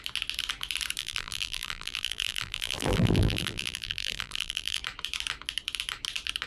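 Fast typing on a Neo80 mechanical keyboard in its O-ring mount, with lubed Gateron Azure Dragon switches under GMK keycaps on an aluminium plate: a quick, continuous run of crisp keystrokes. A brief low thud comes about three seconds in.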